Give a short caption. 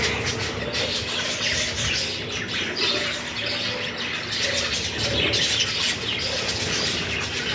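A flock of budgerigars chattering continuously, a dense mix of many short high chirps and warbles.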